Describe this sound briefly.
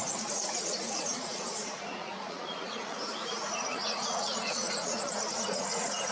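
Outdoor ambience of insects chirping and small birds calling over a steady low hum.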